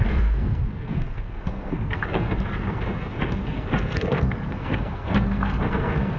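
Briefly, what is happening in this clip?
Wind buffeting the microphone of an action camera mounted on the nose of a stand-up paddleboard, over water rushing and splashing around the board as it rides a wave, with paddle strokes slapping the water.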